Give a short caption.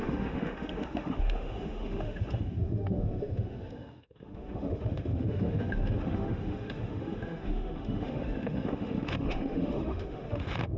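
Scuba diver's regulator breathing underwater.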